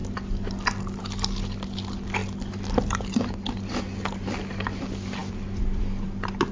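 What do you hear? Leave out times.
Close-miked chewing and biting of crispy fried chicken by two people.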